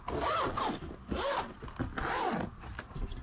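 Zipper on a padded laptop sleeve being pulled in three quick strokes, each with a rising and falling pitch.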